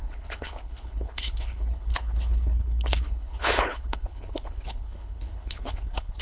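Close-up mouth sounds of a person eating nut-coated cream cake: wet biting and chewing with many short clicks and smacks, and a louder bite about three and a half seconds in and another near the end, over a steady low hum.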